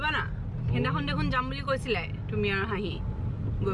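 A woman's voice over the steady low rumble of a moving car, heard inside the cabin.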